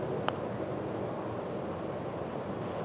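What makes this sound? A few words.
golf club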